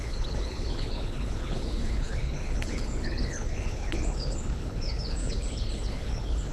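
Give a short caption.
Birds chirping and calling on and off over a steady rushing background noise, which the walker takes for running water, something like a waterfall.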